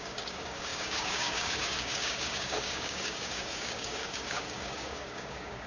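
Chicken pieces sizzling in oil in a stainless steel frying pan; about a second in the sizzle grows louder and crackles as the chicken is moved around in the pan, then settles back, ending with a sharp click.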